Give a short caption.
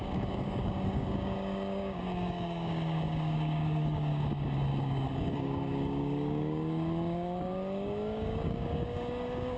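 Aprilia RSV4's V4 engine heard onboard at racing speed, its revs rising and falling as it accelerates and slows for corners.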